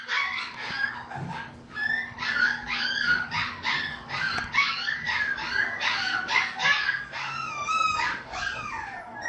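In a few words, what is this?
puppy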